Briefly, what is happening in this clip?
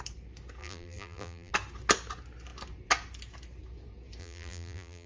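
Hard plastic clicking and knocking as the battery pack's clear cell holder and black casing are handled and fitted together.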